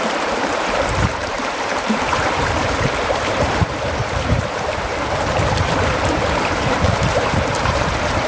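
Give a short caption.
Spring water welling out of the ground and running over rocks in a shallow spring branch, a steady flowing babble.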